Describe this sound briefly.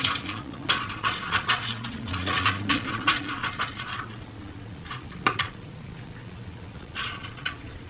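Dry cat kibble clattering against the hard plastic of a Catit Senses 2.0 Food Tree slow feeder as a cat paws and noses the pieces out.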